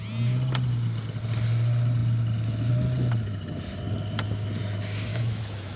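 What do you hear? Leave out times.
Small fishing boat's engine running steadily at slow speed, a low drone, with water washing along the hull.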